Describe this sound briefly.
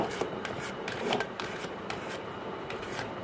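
A bristle brush scrubbing the surface of a circuit board around its main IC, with quick back-and-forth strokes that make a scratchy rubbing.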